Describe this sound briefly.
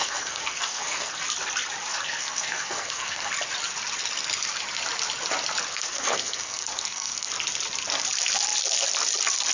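Water dripping and splashing from a rock overhang into a shallow pool.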